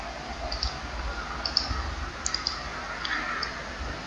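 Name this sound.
computer mouse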